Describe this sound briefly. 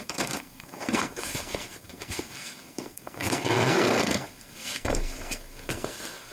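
A cardboard shipping box being opened and a replacement laptop screen unpacked from its bubble-wrap packing.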